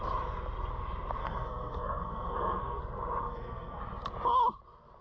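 Spinning reel being wound to retrieve a jig, a steady whirr over low wind rumble on the microphone. Near the end there is a short, louder wavering sound, after which everything drops much quieter.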